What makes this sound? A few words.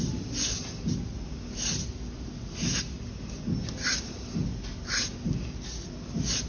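brush pen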